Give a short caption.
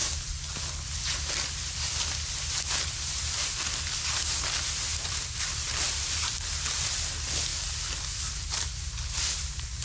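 Dry wheat stalks being cut by hand with sickles.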